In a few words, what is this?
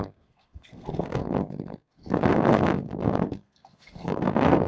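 amplified voice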